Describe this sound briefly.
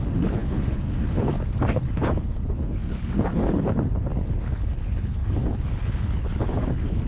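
Wind buffeting a head-mounted action camera's microphone: a loud, steady low rumble that goes on throughout.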